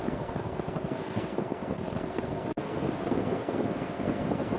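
Motorboat running at speed: steady engine drone under rushing water spray from the hull, with wind buffeting the microphone. The sound drops out for an instant about halfway through.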